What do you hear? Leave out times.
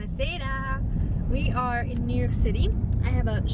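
A woman talking inside a moving car's cabin, over the car's steady low road and engine rumble.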